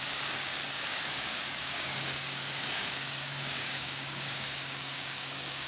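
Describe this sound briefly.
Cordless battery-powered pressure washer spraying a jet of water onto tree bark.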